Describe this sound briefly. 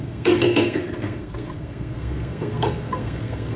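A spoon knocking and scraping against a nonstick frying pan as white granules are stirred: several separate clicks and knocks.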